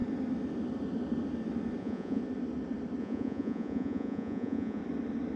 Rauenstein, Stadt Wehlen, Deutschland - antenna ventilation
huge antenna station in the Rauenstein forest, near Stadt Wehlen, sound of ventilation and other humming
(Sony PCM D50, Primo EM172)
Stadt Wehlen, Germany